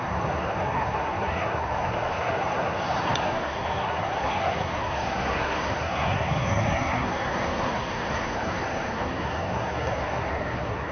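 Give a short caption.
Engine of a radio-controlled scale model Pitcairn PCA-2 autogyro running steadily as the model flies overhead.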